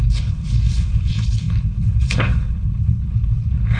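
Paper pages of a handmade folded book rustling and rubbing as they are handled and flipped, with one sharper rustle about two seconds in, over a steady low hum.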